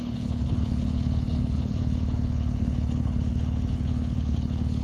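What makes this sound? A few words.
car exhaust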